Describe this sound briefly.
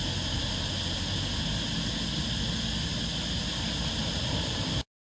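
Small waves breaking and washing up a sandy beach.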